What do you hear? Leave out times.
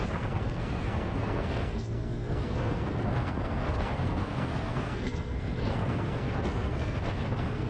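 Wind buffeting the microphone over a steady, low engine drone, as when riding in a moving vehicle.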